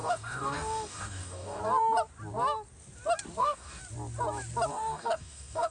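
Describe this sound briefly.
A flock of Canada geese honking, many calls overlapping without a break.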